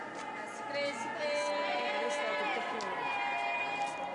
Terminal de autobuses, Oruro, Bolivia.
Canticos con los horarios y destinos de los autobuses de linea.